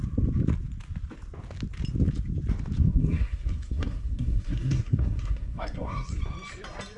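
Indistinct talking among people, with rustling and frequent short knocks and thumps close to the microphone.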